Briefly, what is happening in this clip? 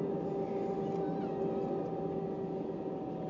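Jet airliner cabin noise while taxiing: the engines run at idle with a steady whine over an even rumble, heard from a window seat over the wing, with a few faint light clicks.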